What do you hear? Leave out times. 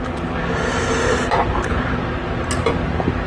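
A spoon clinking lightly in a bowl of samgyetang as the last chicken is picked off the bones: sparse, irregular clicks over a low background hum.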